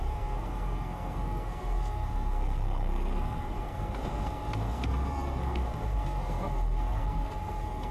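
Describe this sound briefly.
An off-road 4x4's engine running at low speed, heard from inside the cabin as a low rumble that swells and eases as the vehicle creeps forward. A steady high whining tone runs under it, with a few faint clicks.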